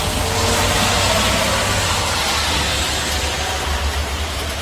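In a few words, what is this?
thunder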